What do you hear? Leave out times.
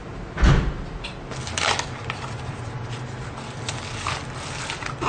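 Hands handling a camera battery's packaging.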